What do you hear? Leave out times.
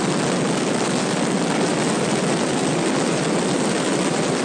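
Piper PA-32 single-engine propeller plane on its takeoff roll: engine and propeller at full power with wind rushing over an exterior-mounted camera.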